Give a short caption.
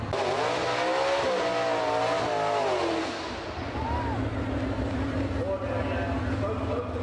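Gasser drag-race cars' engines revving hard, the pitch climbing and dropping again and again.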